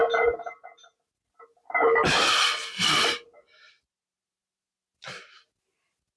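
Two short, forceful bursts of breath from a lifter setting up under a loaded barbell, about one and a half and two and a half seconds in.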